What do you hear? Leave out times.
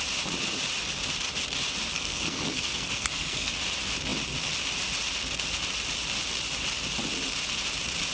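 Heavy hurricane rain pouring down in a steady hiss.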